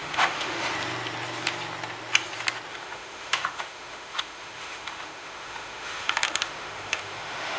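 Irregular sharp plastic clicks and taps from an AKKO 3084 mechanical keyboard being handled and turned over in the hands, with a quick run of about five clicks near the end.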